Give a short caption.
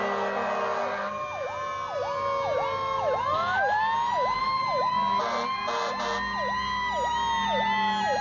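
Several fire engine sirens sounding together as the trucks pass.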